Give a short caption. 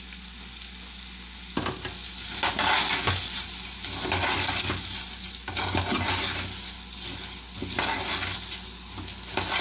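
Rice frying in oil in a pot.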